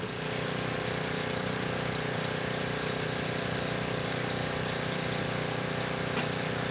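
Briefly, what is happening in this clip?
An engine running steadily at idle.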